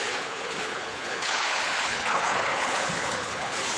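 Ice hockey game sounds on an indoor rink: skate blades scraping the ice, with a few knocks from sticks and puck, and players' voices in the background.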